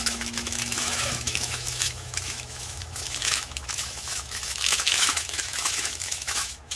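Clear plastic zip bags of diamond-painting drills crinkling as they are handled and shifted about, in irregular surges.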